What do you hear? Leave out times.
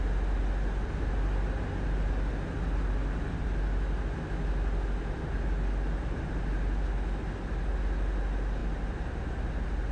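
Tugboat's diesel engines running steadily with a deep, low drone.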